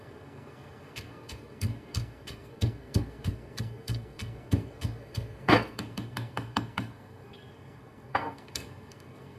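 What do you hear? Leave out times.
Stone pestle pounding coconut sambal in a stone mortar.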